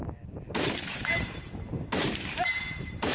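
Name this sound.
rifle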